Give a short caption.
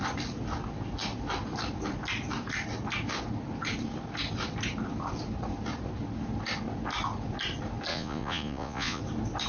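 Close-miked chewing and mouth sounds of someone eating fish curry and rice.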